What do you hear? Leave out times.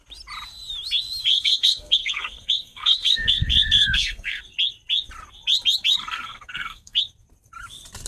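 Red-whiskered bulbuls calling in an aviary: scattered short whistled and chirped notes.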